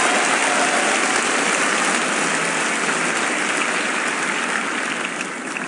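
Arena audience applauding, the clapping fading away gradually.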